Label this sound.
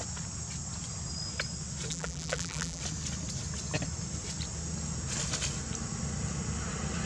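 vehicle engine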